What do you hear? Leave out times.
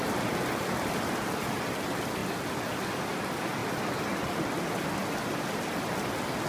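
Heavy rain falling steadily, an even hiss that holds at the same strength throughout.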